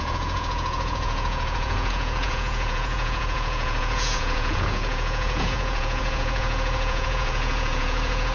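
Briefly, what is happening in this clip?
Iveco side-loader garbage truck's engine running as it drives up.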